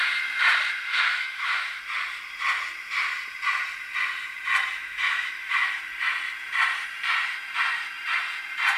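Sound decoder in a Hornby OO model of 'Lord Nelson' No. 30850 playing the recorded exhaust of the preserved Lord Nelson through the model's small 28 mm speaker. The locomotive is working slowly, giving even steam chuffs about two a second. The recording has the class's correct eight beats per wheel revolution, from its four-cylinder layout.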